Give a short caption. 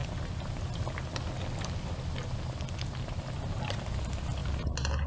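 Tempura-battered catfish fillet deep-frying in hot oil in a wok: a steady sizzle and crackle of bubbling oil, with a couple of sharper pops.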